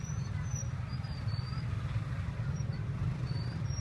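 Steady low rumble of street-market background noise, like nearby traffic or an engine, with a few faint high chirps over it.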